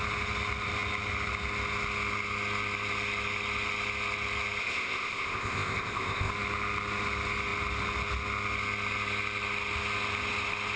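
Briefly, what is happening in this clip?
Dominator gyroplane's engine and pusher propeller droning steadily in level flight, heard from an onboard camera with wind rushing over the microphone.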